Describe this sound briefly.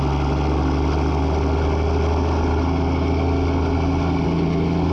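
Semi truck's diesel engine running steadily under way, heard from behind the cab, its pitch shifting up and down a few times as it pulls along.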